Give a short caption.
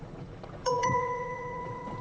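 A few light knocks.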